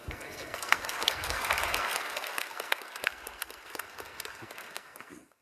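Audience applauding, swelling a second or two in and then dying away, with the sound cutting out abruptly just before the end.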